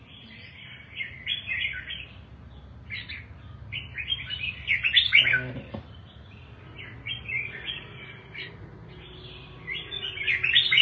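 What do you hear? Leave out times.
Red-whiskered bulbul singing.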